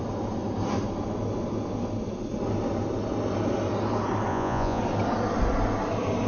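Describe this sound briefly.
Gas torch flame hissing steadily while it heats a cast foot-peg mount on a steel motorcycle frame.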